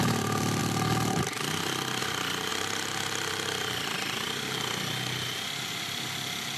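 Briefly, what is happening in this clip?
Power drill boring down through a wooden plank.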